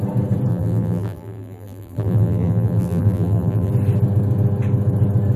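Daewoo top-loading washing machine's motor and gearbox driving the pulsator on the wash cycle with the tub empty, a steady low mechanical hum. About a second in it cuts out for under a second, then starts again abruptly, the pause where the wash action switches direction.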